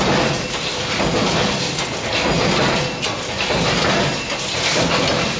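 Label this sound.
forging machine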